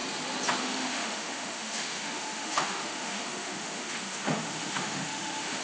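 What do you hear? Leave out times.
Freezer back panel forming line running.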